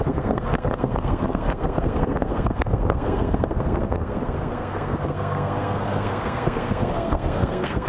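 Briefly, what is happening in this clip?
Bus engine and road noise heard from inside the moving bus: a steady rumble with wind and tyre hiss, the engine hum shifting in pitch now and then.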